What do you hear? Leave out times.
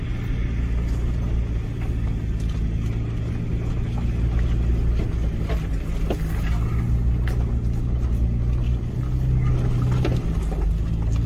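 Toyota FJ Cruiser's 4.0-litre V6 engine running at low revs as the truck crawls over a rough dirt and rock trail, its pitch rising and falling a little with the throttle. Occasional short knocks come from the truck jolting over the rough ground.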